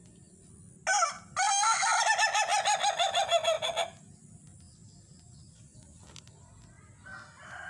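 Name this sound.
rooster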